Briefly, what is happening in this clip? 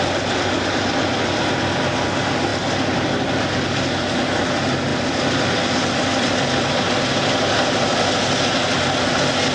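A freight train passing close by: several diesel-electric locomotives running under power, with the steady low hum of the engines over the rumble and clatter of wheels on rail, and covered hopper cars rolling behind the last unit.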